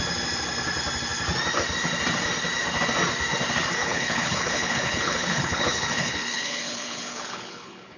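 Electric hand mixer running with its beaters in a thick avocado and cocoa pudding, a steady motor whine that steps up slightly in pitch about one and a half seconds in. Near the end the motor dies away.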